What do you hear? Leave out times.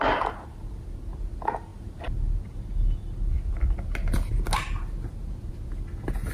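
Plastic toppings containers and a plastic packet being handled and opened over a tray of slime: scattered taps, clicks and crinkling.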